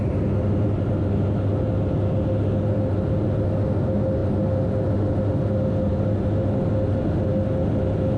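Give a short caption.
Steady drone of a light propeller plane's engine and propeller, heard from inside the cabin, holding one unchanging pitch throughout.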